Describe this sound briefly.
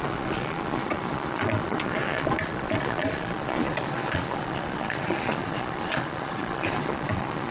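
Irregular sharp clicks and taps of small metal and plastic parts and tools, as a compressor mounting bracket and its bolts are worked into place by hand, over a steady background hiss.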